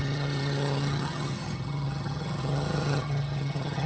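Motorcycle engine running as the bike rides up and slows, its note dropping, then idling steadily.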